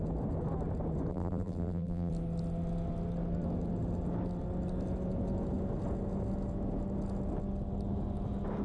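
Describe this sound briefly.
Motorcycle engine pulling as the bike gathers highway speed.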